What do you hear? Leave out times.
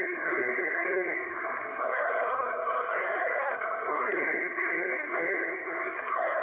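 A large crowd cheering and chanting, on an old narrow-band recording that sounds muffled and radio-like.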